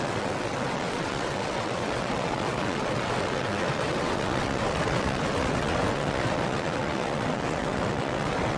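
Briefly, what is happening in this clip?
Ocean surf breaking in a steady, unbroken rush of waves.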